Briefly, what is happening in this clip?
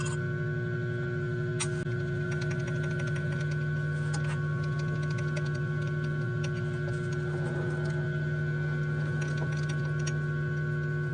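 Surface grinder running steadily, with a constant motor and wheel hum and no grinding contact.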